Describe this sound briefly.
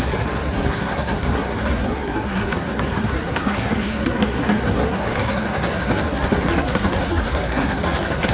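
Small narrow-gauge steam locomotive running with its train, heard from the carriage behind.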